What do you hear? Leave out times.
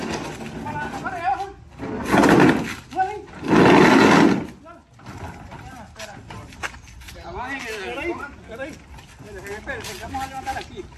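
Voices of several people talking in the background as a crew works.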